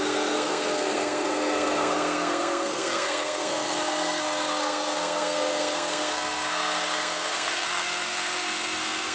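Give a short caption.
Corded electric jigsaw running and cutting through a plywood panel: a steady motor whine with the rasp of the reciprocating blade.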